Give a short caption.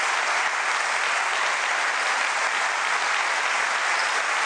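Theatre audience applauding, a steady, sustained ovation of many hands clapping at an even, full level.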